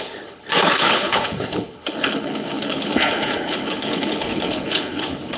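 Metal clunk on a South Bend metal lathe, then a steady light rattling and clicking as the cross slide and tool post are cranked back from the work.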